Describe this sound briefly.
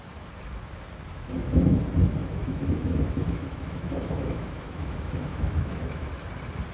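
Steady rain falling.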